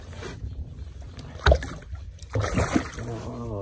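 Water splashing at the side of a kayak as a hooked rainbow trout is brought alongside and handled, with one sharp, loud knock a little under two seconds in. A man's voice murmurs through the last second or so.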